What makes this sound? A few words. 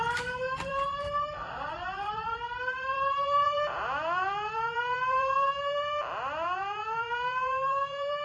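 fire alarm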